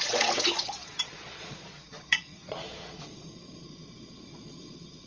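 Handheld gas torch hissing as it heats a copper pipe stub. The hiss is loud at first, drops about one and a half seconds in as the flame is turned down, then carries on as a quieter steady hiss, with a couple of light knocks.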